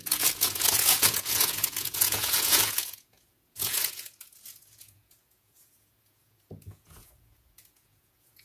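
Clear plastic bag crinkling and rustling as a small cloth mask is pulled out of it, stopping about three seconds in. A brief rustle follows just after, then a few faint handling clicks.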